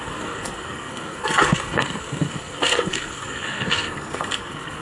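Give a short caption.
Bicycle rolling over rough, cracked asphalt, rattling and clattering in irregular jolts as it goes over bumps, with quieter rolling noise between them.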